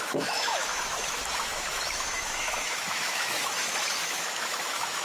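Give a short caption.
Pond water ambience: a steady trickling, stream-like flow.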